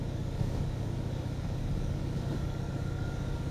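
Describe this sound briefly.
KiHa 40 diesel railcar running, heard inside the car: the diesel engine drones steadily under power over wheel-on-rail rolling noise and the occasional click of a rail joint.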